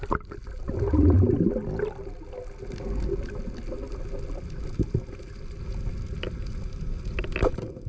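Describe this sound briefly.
Water heard underwater through a camera housing: muffled sloshing and gurgling over a faint steady hum.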